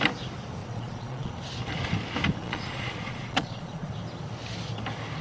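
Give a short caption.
A steady low mechanical hum, with a few light clicks and ticks scattered through it.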